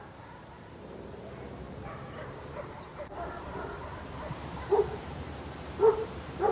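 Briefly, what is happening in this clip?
A dog barking.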